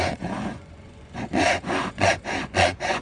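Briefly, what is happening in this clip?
Flat metal file rasping back and forth in a narrow slot sawn into a thin wooden board, in quick repeated strokes, finishing the sawn slot smooth.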